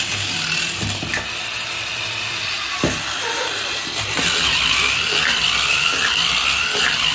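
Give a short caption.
Small battery-powered DC motor and plastic gearbox of a toy tumbling robot running steadily, a whirring with a ratcheting gear clatter. Scattered sharp knocks come as the robot's plastic arms and legs strike the floor while it flips over.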